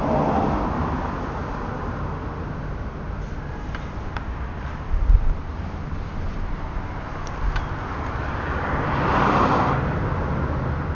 Sandridge, Port Melbourne VIC, Australia - Academy of Design, sounds outside
A recording taken outside of the Academy of Design--an institution concerned with developing visual communication skills that's surrounded by sound.
18 July 2013, ~10:00